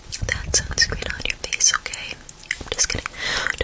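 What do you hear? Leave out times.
Close-miked ASMR mouth sounds: wet clicks and smacks with whispering, many quick sharp clicks in a row.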